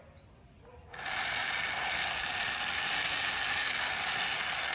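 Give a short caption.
Plastic wheels of toy vehicles rolling along a rough concrete surface as they are pushed by hand, in two long runs of rasping noise, with a single sharp click between them.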